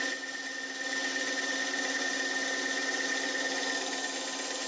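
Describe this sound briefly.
Craftsman wood bandsaw, newly fitted with an 18 TPI metal-cutting blade and polyurethane tires, running free with no cut being made: a steady motor hum and blade whine with a high, even tone. It is a first trial run to check that the new blade stays on the wheels.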